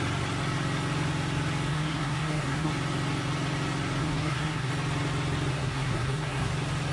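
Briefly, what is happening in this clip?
Kawasaki H2 Carbon's supercharged inline-four engine idling steadily.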